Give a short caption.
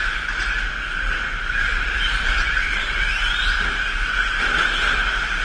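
Several electric 1/10-scale 4x4 short-course RC trucks racing, their motors making a steady high whine, with short rising and falling glides as they speed up and slow down.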